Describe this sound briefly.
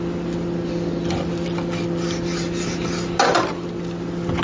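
Steady low hum under the quiet squish and scrape of raw chicken thighs being trimmed with a knife on a plastic cutting board, broken by a few sharp knocks.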